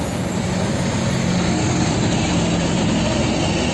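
Hino cargo truck driving along a road: a steady engine hum with road noise.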